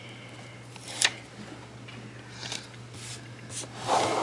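Paper stickers and a spiral planner being handled: a sharp click about a second in, soft paper rustles, then a louder rustling slide near the end as the planner is taken in hand and moved.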